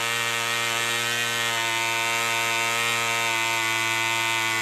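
Clan 0.24 cc model diesel engine running steadily at speed and spinning a small propeller: an even, pitched buzz. The engine is running properly after its intake timing fault was corrected.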